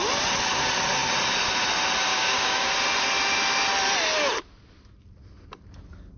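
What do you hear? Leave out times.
Cordless DeWalt electric chainsaw cutting limbs off a felled tree in three runs. Each run starts with a rising whine as the chain spins up and cuts off abruptly when the trigger is released, with no idle between. The pitch wavers during the third run as the chain bites.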